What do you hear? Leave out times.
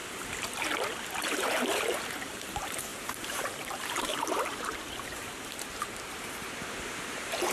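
Shallow muddy water splashing and trickling in irregular bursts as hands work in it at the stream's edge.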